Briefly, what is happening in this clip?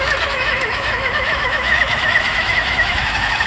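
Electric motor and drivetrain of an Axial SCX10 II RC crawler whining as it drives.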